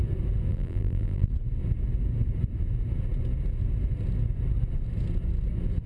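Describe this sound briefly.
Car driving at a steady pace, its engine and tyre noise heard from inside the cabin.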